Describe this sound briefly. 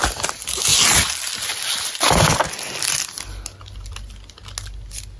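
Tissue paper and plastic packaging rustling and crinkling as items are lifted out of a cardboard shipping box.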